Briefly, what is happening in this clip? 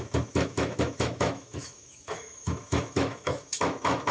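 Cleaver mincing lemongrass and chilies on a round wooden chopping board.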